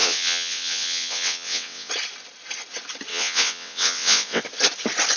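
Clear plastic packaging bag crinkling and rustling in irregular bursts as it is worked open and pulled off a backpack.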